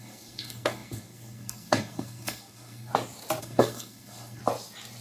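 A wooden spoon knocks and scrapes against an aluminium pot as shredded chicken filling is spooned out into a baking pan. There are about eight short, irregular knocks over a steady low hum.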